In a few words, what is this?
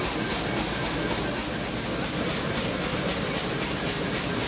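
gas forge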